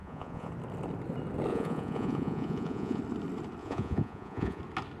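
Car noise on a street, a steady rush that swells for a couple of seconds and then eases, with a few sharp knocks about four to five seconds in.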